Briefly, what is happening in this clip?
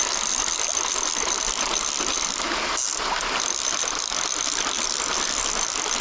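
Flowing river water, a steady rush.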